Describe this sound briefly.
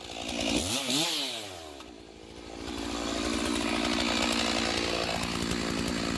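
Stihl 461 chainsaw at full throttle cutting through a thick locust log, its note dipping slightly and recovering as the chain bites.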